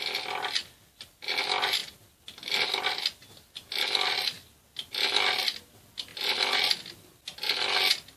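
Fluted pastry wheel rolled across a sheet of dough on a marble counter, cutting it into strips: about eight even strokes, roughly one a second.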